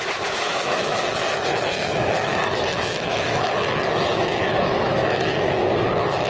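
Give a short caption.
Loud, sustained jet noise from a Eurofighter Typhoon, its twin EJ200 turbofans, flying low and fast overhead.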